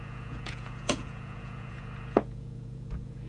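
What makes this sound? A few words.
CB radio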